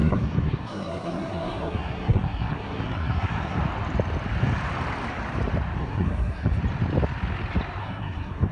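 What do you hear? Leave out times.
Busy street traffic heard from a moving vehicle in its midst: a mix of motorcycle, minibus and truck engines with a heavy low rumble throughout.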